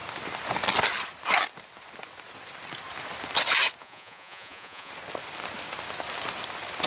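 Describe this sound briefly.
Banana leaves being torn off the plant by hand.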